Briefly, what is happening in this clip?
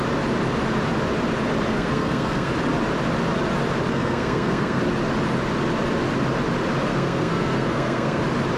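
A ship's machinery running with a steady, unchanging low drone and hum.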